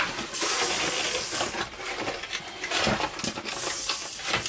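Plastic packaging rustling and crinkling, mixed with quick clicks and knocks of plastic toys and packages being handled and set down.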